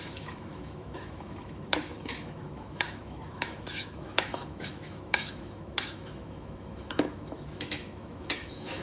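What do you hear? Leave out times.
Serving spoon clinking and scraping against plates and a bowl as fried rice is dished out: a string of irregular sharp clicks.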